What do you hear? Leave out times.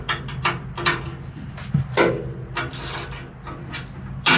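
Metal clicks and clinks of hand tools and engine parts being handled at the carburetor of the sawmill's gasoline engine, over a steady low hum.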